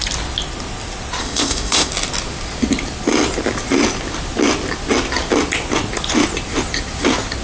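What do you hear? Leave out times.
Close-up chewing and crunching of crispbread (knäckebröd) topped with ham and soft cheese.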